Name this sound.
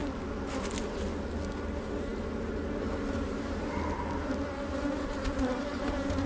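honeybees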